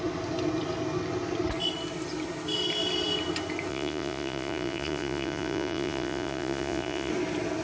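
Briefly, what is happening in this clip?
Chicken seekh kababs deep-frying in a wide pan of hot oil, a steady sizzle and bubbling.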